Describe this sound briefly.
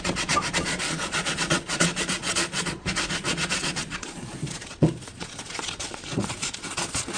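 Sandpaper rubbed back and forth in quick, repeated strokes over the wooden tote of an old hand saw, scrubbing off spots of old paint.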